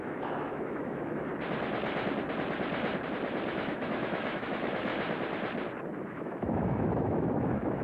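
Rapid automatic gunfire in sustained machine-gun bursts for about six seconds, then a louder, deeper rush of noise near the end.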